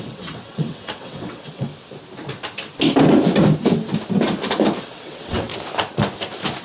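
Someone moving about a small room and rummaging for a hat: scattered knocks and rustling, with a louder stretch of handling noise about three seconds in.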